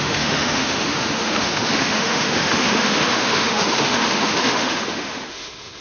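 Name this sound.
rushing noise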